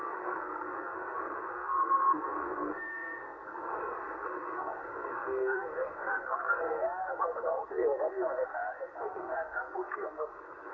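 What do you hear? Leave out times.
Receiver audio from a Yaesu transceiver being tuned down the 27 MHz CB band.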